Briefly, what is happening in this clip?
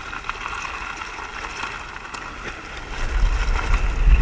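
Wind buffeting the microphone of a camera mounted on a moving land yacht, with the cart rolling over the sand.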